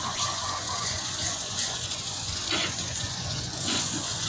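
Marinated beef ribs sizzling faintly on a wire grill over charcoal, with a couple of soft clicks near the end.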